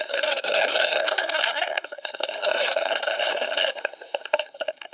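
Kettle boiling: a steady rushing hiss of steam and bubbling water that breaks into scattered crackles about two seconds in, then fades and stops near the end.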